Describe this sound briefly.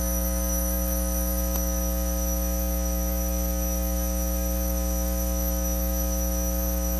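Steady electrical mains hum with a faint constant high whine, unchanging throughout.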